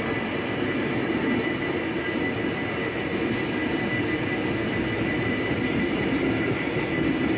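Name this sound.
freight train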